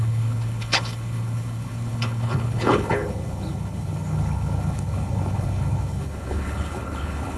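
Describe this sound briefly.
Scattered knocks and clatter of a horse-drawn cart being tipped and its load of rubbish sacks and cardboard dumped onto a heap.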